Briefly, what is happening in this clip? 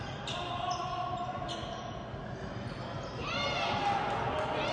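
Basketball bouncing on a hardwood gym floor during live play, with players' and spectators' shouts echoing around the large hall.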